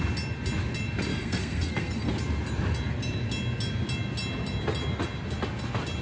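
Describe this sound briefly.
Freight train of boxcars and tank cars rolling past close by: a steady low rumble of steel wheels on rail, with irregular clacks and knocks as the wheels cross rail joints and a thin, steady high-pitched ringing over it.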